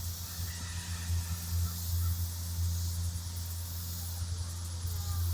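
A steady low mechanical hum, like an engine idling, with a high, even insect drone above it and a few faint chirps.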